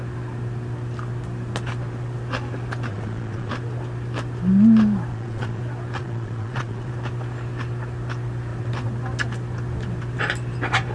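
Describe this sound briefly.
Eating at a table: metal chopsticks and a spoon clicking and tapping against a metal bowl and pan, many small clicks spread through, over a steady low hum.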